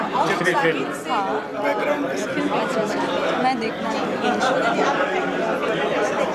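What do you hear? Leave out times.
Several people talking at once: overlapping, indistinct chatter of voices.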